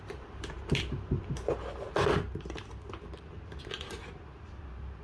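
Unboxing handling noises: clicks and light knocks of a plastic power adapter and its cardboard and plastic packaging being taken out of a phone box, with some rustling. The loudest knock comes a little over two seconds in.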